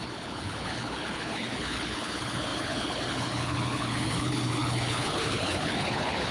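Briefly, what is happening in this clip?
Scania rigid curtainsider lorry approaching and passing on a wet road.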